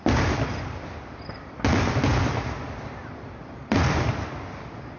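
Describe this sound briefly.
Aerial firework shells bursting.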